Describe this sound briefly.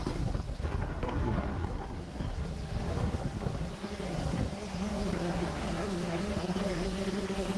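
Quadcopter drone's motors and propellers whining steadily, close to the microphone, in several pitches that drift as the drone manoeuvres. Wind rushes over the microphone a few times.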